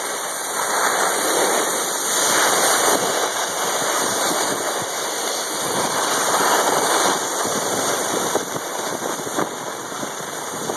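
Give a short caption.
Noise of skiing downhill: wind on the microphone and skis sliding on packed snow.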